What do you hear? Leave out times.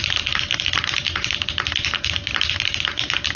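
Typing on a gasket-mount Matrix 8XV 3.0 mechanical keyboard with lubed Gateron Black Ink V2 linear switches on its stock aluminium plate, no dampening, and GMK Iceberg keycaps.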